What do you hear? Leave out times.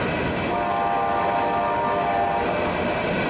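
A diesel locomotive's multi-chime air horn sounds a run of blasts, long, long, short, long, in the grade-crossing pattern.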